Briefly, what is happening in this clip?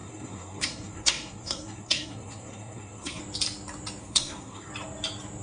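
Close-miked eating: scattered short clicks and smacks of chewing and mouth noise, with a spoon now and then scraping rice from the bowl.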